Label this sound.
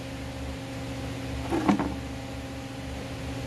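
hoof rasp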